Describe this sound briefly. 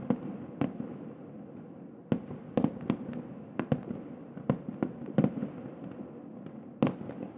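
Aerial fireworks shells bursting.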